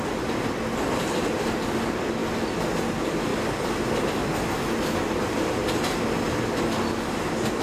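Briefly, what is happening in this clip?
R160 subway car running at a steady speed: a continuous rumble of wheels on rail with a steady hum from the traction motors.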